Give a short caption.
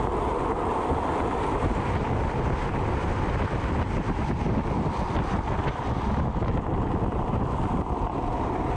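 Freebord wheels rolling fast over rough asphalt during a downhill run, a steady loud rolling rumble with wind on the microphone.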